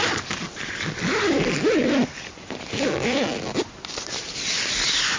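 Dome tent's door zipper being pulled shut in three runs with short pauses between them, the last one loudest near the end.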